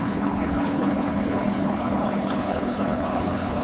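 Pool circulation pump's electric motor running with a steady hum, several steady tones over a noisy wash.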